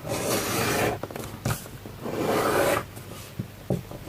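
Sheet of paper being folded and creased by hand on a desk: faint rubbing and rustling in two stretches, with a light tap in between.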